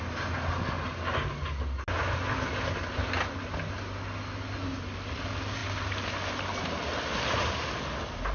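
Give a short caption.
Heavy diesel engines running steadily with a deep hum.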